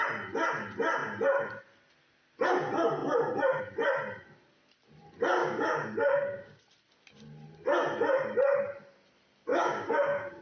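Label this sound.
dog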